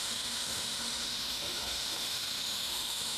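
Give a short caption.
Food sizzling in a pot on a gas stove.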